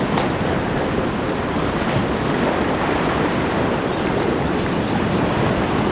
公館漁港, Lüdao Township - In the fishing port
In the fishing port, Waves
Zoom H2n MS+XY